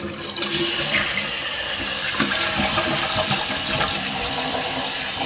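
2008 Glacier Bay two-piece toilet flushing with its tank lid off. Water rushes in suddenly, grows louder about half a second in, then runs steadily as the tank drains and refills.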